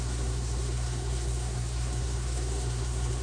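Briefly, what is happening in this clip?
Steady electrical mains hum with a constant hiss, picked up by a webcam microphone.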